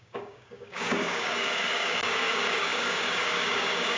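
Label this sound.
cordless drill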